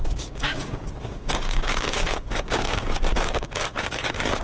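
Crinkling of plastic snack bags as they are picked up and handled, in a run of irregular rustles that grows busier about one and a half seconds in.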